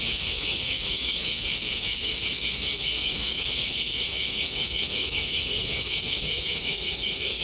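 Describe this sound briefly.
A chorus of cicadas buzzing steadily with a fast pulsing beat.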